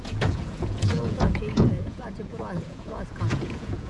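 Plastic swan pedal boat under way, its paddle wheel churning the water with a low rumble, and irregular sharp clicks and knocks from the hull and pedal mechanism. Low voices are heard briefly in the middle.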